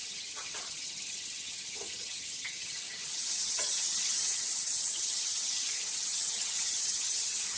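Lemon slices sizzling in hot oil and melted butter in a ridged grill pan. The sizzle gets louder about three seconds in, as the slices are moved around in the fat with a spatula.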